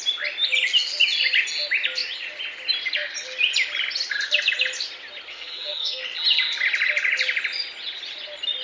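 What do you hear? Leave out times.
Songbirds chirping and singing without a break, many short calls and quick trills overlapping.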